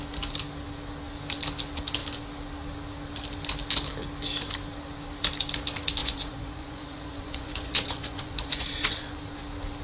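Computer keyboard typing: short runs of keystrokes with pauses between them, over a steady low hum.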